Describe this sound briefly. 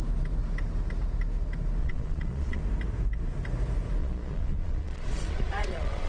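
Cabin noise of a Mini Countryman with a 1.6-litre diesel engine: a steady low engine-and-road rumble. Over it.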